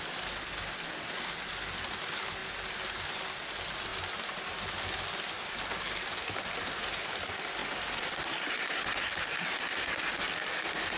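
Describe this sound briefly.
HO-scale model trains running on the layout's track.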